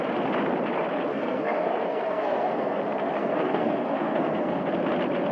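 Hurricane-force wind blowing hard and without letup: a dense rushing noise with a faint wavering howl in it.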